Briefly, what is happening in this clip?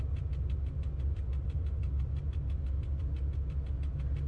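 Cab of a Swedish Rc4 electric locomotive.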